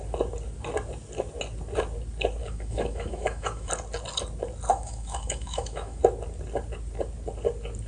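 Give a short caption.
Close-miked chewing of a mouthful of green papaya salad, noodles and sausage.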